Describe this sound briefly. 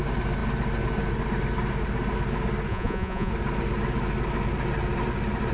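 Steady machinery drone of a longline fishing boat's engine and line hauler running, with several steady hum tones over a fast low throb.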